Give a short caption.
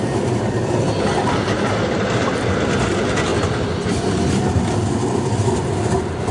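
A tram passing close by.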